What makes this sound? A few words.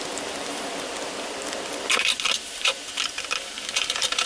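chainsaw housing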